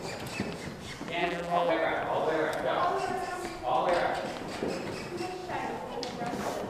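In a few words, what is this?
horse hooves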